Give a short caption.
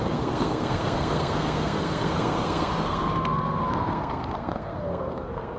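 Electric motor and propeller of a HobbyKing Cloudsurfer RC glider whining under power, heard through the onboard action camera, with wind rushing past.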